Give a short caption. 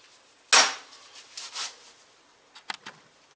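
Light metal clinks and handling of a steel plate being set on a car clutch pedal and clamped with locking pliers.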